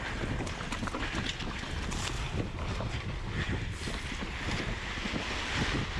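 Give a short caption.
Wind rushing over a handlebar-mounted GoPro's microphone on a mountain bike ridden at race pace, with a steady low rumble from the tyres on the dirt track and scattered rattles from the bike.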